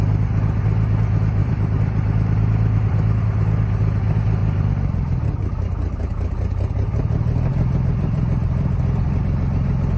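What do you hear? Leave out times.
1956 International R200 wrecker's six-cylinder engine, with true dual exhaust, running steadily under the load of a towed truck.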